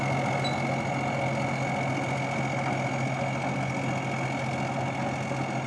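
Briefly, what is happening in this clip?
Caterpillar D9 crawler bulldozer's diesel engine running steadily as the dozer drives along, with a steady high-pitched whine over the engine.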